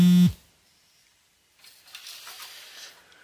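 A short hummed 'mm' from a straining voice. A moment later comes a faint scraping and rubbing as the graphics card's metal bracket is worked against the steel PC case's slot opening.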